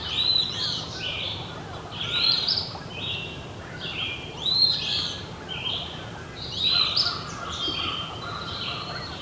Kagawong, ON, Canada - Dawn chorus
Early morning birdsong, Lake Huron waves in distance. Recorded with LOM Uši Pro omni mics and Tascam DR-680mkII. EQ and levels postprocessing.